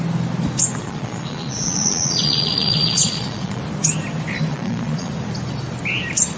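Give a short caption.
Birds chirping and calling.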